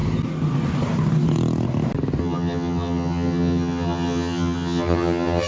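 A motor vehicle's engine running close by on the road, with an even, rapid pulsing, then a short horn toot near the end.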